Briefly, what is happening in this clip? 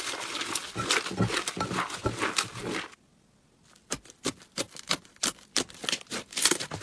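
Slime being squeezed and kneaded by hands, giving rapid crackling clicks and pops from trapped air. The texture changes several times as different slimes are worked.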